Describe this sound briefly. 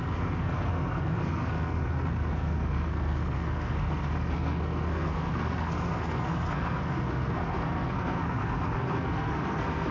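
Steady road and engine noise of a car driving on a busy highway.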